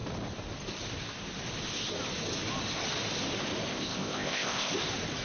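Hurricane eyewall winds blowing steadily with driving rain, gusting against the microphone.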